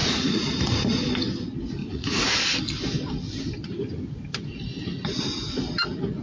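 Muffled low rumble of a slow freight train of covered grain hopper cars rolling past, heard from inside a car. It carries a few sharp clicks, the loudest about a second in, and two brief hissing swells.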